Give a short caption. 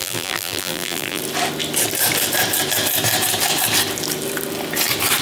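Fillet knife sawing through a snakehead along its backbone.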